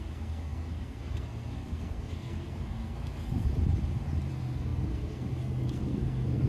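Low, steady engine hum of a nearby car, growing louder from about halfway through.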